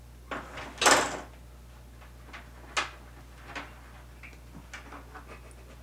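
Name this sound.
clatter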